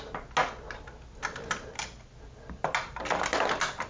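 Light metal clicks and knocks, scattered and irregular, with a quick run of them near the end: a BMW R100RS rear brake master cylinder bracket and foot brake pedal assembly being slid into place against the motorcycle frame by hand.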